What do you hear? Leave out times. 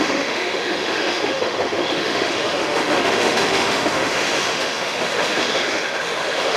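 Freight cars of a CSX manifest train rolling past, with wheels clicking over rail joints in recurring clusters and thin high squealing tones from the wheels.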